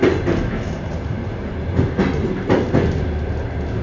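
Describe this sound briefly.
Wheels of a Russian passenger railway car clattering over the rail joints of jointed track, in repeated clusters of sharp knocks over a steady rumble, heard from inside the car's vestibule.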